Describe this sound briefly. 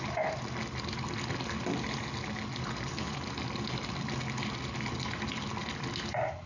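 Sago boiling in a stainless steel saucepan on a gas burner: a steady bubbling hiss.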